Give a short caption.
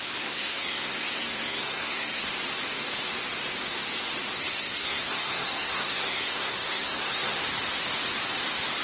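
Heavy rain falling steadily, a dense even hiss.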